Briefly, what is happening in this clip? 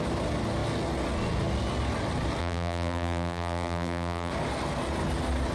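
Helicopter hovering low overhead: a loud, steady drone of rotor and engine that holds at an even level throughout.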